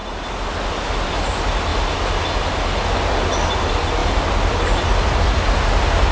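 Rural outdoor ambience: steady wind noise and rustling foliage with a low rumble, slowly growing louder, and a few faint high bird chirps every second or so.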